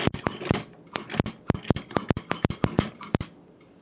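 Sewing machine stitching slowly, each needle stroke a sharp click, about four to five a second in an uneven run that stops about three and a half seconds in.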